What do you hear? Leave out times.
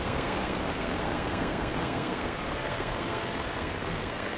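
Dozens of video soundtracks playing at once, blending into a loud, steady wall of noise in which no single sound stands out.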